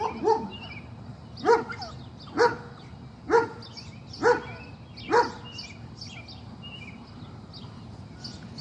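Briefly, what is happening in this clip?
A dog barking.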